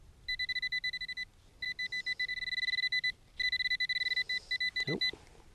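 A metal detecting pinpointer sounds a high, rapidly pulsing tone in several bursts, short ones and long ones, as it is probed into the soil: it is signalling a metal target close to its tip. A brief swish about four and a half seconds in.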